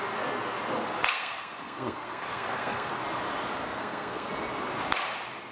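A baseball bat striking a ball twice, sharp cracks about a second in and again near the end, over steady background noise.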